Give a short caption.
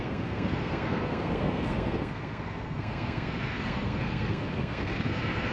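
Boeing 737-800's CFM56-7B turbofan engines at takeoff thrust during the takeoff roll.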